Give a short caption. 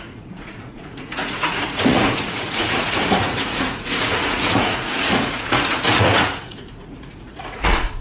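Handling noises indoors: irregular rustling and clattering in bursts.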